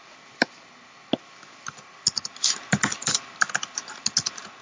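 Typing on a computer keyboard: two lone keystrokes, then a quick run of key clicks from a little under halfway through as a name is typed.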